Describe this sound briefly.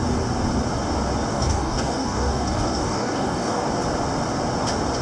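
Steady engine and road noise of a double-decker bus driving through a road tunnel, heard from inside the cabin.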